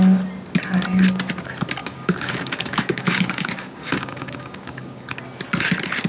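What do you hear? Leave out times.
Typing on a computer keyboard: a run of quick, uneven keystrokes.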